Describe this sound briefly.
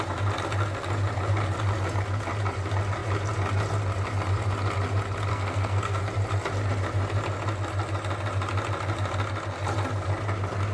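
Motor-driven meat grinder running steadily with a low hum while grinding halved limes.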